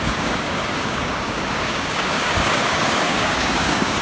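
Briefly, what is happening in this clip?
Small sea waves washing in over a flat rocky shore and draining back through the foam.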